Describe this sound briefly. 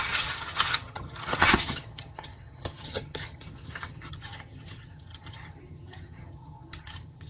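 Paper handling: a glued paper sheet being peeled back and repositioned.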